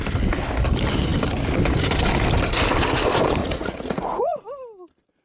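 Mountain bike rolling fast over dirt singletrack strewn with dry leaves: tyre crunch with the bike's chain and frame clattering over roots and rocks. It cuts off suddenly about four and a half seconds in, followed by two short rising-and-falling whoops.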